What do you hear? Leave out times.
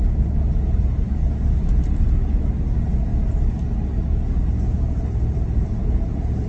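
Steady low rumble of a motor vehicle's engine and tyres, heard from inside the cabin as it drives slowly along a street.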